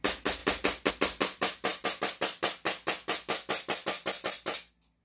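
Gas blowback airsoft pistol (a Staccato replica) fired empty of BBs in a rapid string of about thirty sharp cracks, about seven a second, venting the gas left over after a full magazine. The string stops abruptly near the end.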